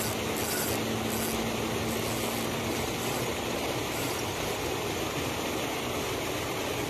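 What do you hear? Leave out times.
Steady, even hiss of outdoor background noise.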